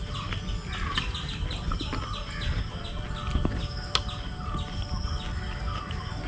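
Small birds chirping, a quick run of short calls repeated over and over, with a single sharp click about three and a half seconds in.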